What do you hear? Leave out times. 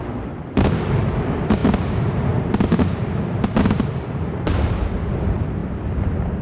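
Daytime aerial fireworks.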